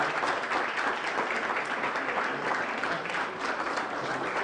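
Crowd applauding: many people clapping steadily together.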